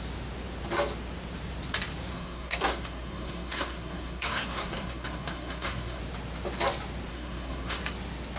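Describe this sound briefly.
Metal spatula clinking against a ceramic plate and baking sheet as baked stuffed-dough pieces are lifted and set down.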